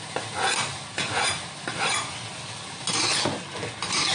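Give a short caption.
A spatula stirring and scraping a stir-fry of chicken livers and vegetables in a wok over a steady sizzle.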